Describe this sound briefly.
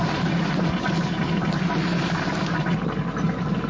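Steady, continuous rushing of water with no breaks.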